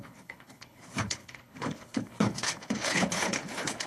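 Irregular clanks and rattles of a steel trap chain and a J-hook tool being handled on a metal truck bed.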